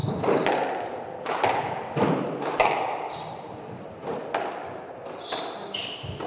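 Squash rally: the ball cracking off the racquets and court walls in quick succession, each hit echoing briefly. Short high squeaks from the players' shoes on the wooden court floor come between the hits.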